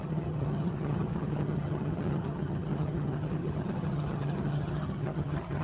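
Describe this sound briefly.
Schwarzkopf wildcat roller coaster train, heard from the front seat, rolling out of the station along the steel track with a steady rumble and a held tone.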